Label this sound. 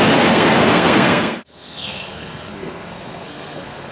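waterfall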